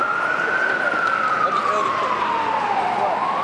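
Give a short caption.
Emergency vehicle siren wailing.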